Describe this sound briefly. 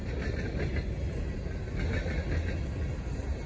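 Freight train of covered grain hopper cars rolling past: a steady low rumble of steel wheels on rail.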